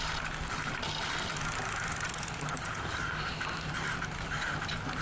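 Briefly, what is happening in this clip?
Bicycle being ridden.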